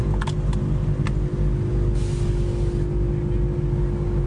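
A car engine running steadily with a low drone. There are a few light clicks about half a second to a second in, and a brief hiss a little after two seconds.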